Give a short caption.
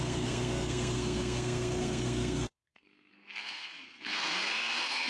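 Gasoline leaf blowers running steadily: a backpack blower working alongside a walk-behind blower.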